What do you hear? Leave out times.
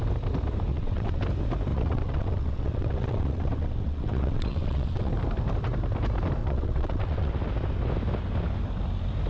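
BMW R 1250 GS boxer-twin motorcycle engine running steadily while riding a gravel track, its tyres crackling over loose stones, with heavy wind buffeting on the helmet camera's microphone.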